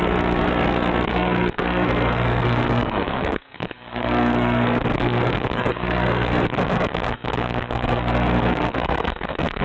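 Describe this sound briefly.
FPV quadcopter's brushless motors and propellers, heard from the craft itself.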